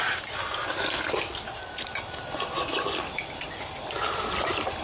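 Eating utensils clinking, tapping and scraping against small rice bowls of pho as several people eat fast, with one sharper clink about a second in.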